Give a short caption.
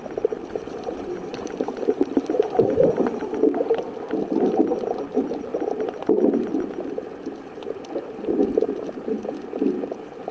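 Muffled underwater water noise picked up by a waterproof camera's microphone while snorkeling: irregular gurgling, sloshing swells, with a few sharp clicks now and then.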